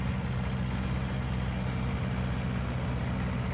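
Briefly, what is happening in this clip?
Small four-wheel tractor's diesel engine idling steadily, slowly getting a little louder.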